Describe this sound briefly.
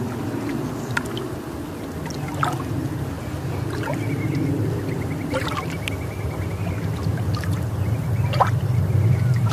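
Outdoor ambience beside a slow canal: a steady low rumble with water trickling and scattered short clicks.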